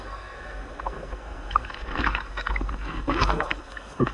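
Sea water sloshing and splashing around an action camera held at the waterline, in many short irregular splashes over a steady low rumble, as a swimmer moves at the surface.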